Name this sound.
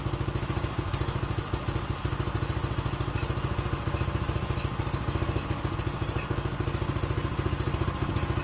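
small engine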